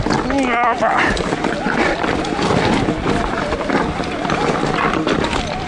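Electric mountain bike rolling over loose stones on a rocky climb: tyres crunching on rock and the bike rattling with many small irregular knocks. A short wavering voice sound from the rider comes about half a second in.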